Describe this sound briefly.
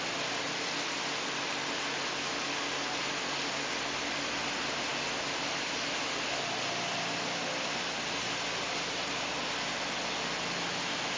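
Bimatech CNC stone machining centre roughing a marble block with a mushroom cutter: a steady, loud grinding of the cutter in the stone under a constant hiss of water coolant.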